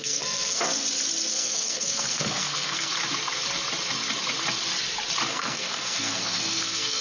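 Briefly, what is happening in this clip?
Kitchen tap running into a stainless steel bowl in the sink as a whole seabream is rinsed and rubbed by hand.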